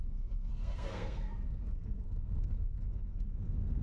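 Steady low rumble of a car driving on a gravel dirt road, heard from inside the car, with scattered small clicks. About half a second in, a loud rushing whoosh as an oncoming dump truck passes close by.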